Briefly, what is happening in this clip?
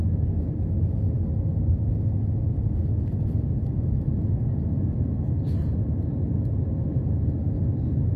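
Airbus A320's jet engines at takeoff thrust heard from the cabin over the wing: a loud, steady rumble through the takeoff roll and lift-off.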